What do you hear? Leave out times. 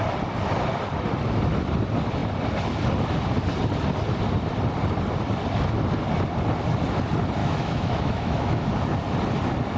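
Passenger train running at speed, heard from an open coach window: the steady rolling noise of the wheels on the track mixed with wind rushing over the microphone.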